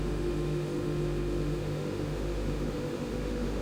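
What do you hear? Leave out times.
Steady low electrical hum with faint room noise.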